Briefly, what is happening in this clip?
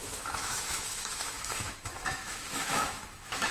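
Bubble-wrap packaging crinkling and crackling as it is handled, with irregular sharp crackles.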